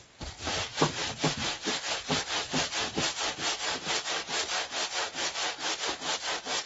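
A towel-wrapped bamboo mat roll with wet felt inside, rolled back and forth under the palms on a table: a soft, even rubbing at about two or three strokes a second, starting under half a second in. This is the rolling that fulls the wet wool so it shrinks around the plastic resist.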